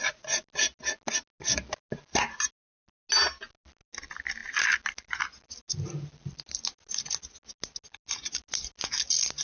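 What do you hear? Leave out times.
Handling of a metal tin of foil-wrapped herbal candies.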